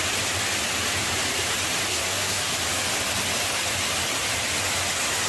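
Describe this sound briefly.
Mountain stream rushing in small cascades over and between boulders: a steady, even rush of water.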